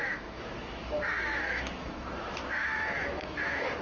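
A bird calling repeatedly: four short calls about a second apart.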